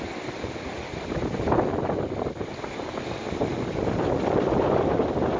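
Wind buffeting the phone's microphone over the wash of ocean surf on a sandy beach, growing louder in the second half.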